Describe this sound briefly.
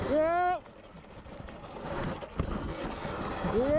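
72-volt Sur-Ron electric dirt bike's motor whining at speed.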